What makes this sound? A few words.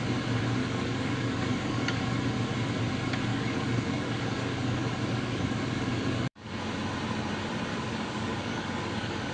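machine hum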